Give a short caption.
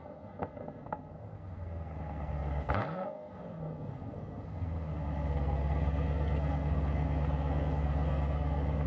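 Dodge Challenger Scat Pack's 392 Hemi V8.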